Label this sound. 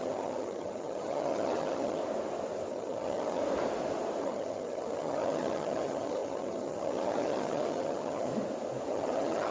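rowing machine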